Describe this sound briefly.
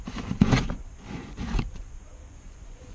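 Handling noises as a pleated cabin pollen filter is slid out of its plastic housing under the dashboard and set down: scrapes, rustles and light taps and clicks at irregular moments.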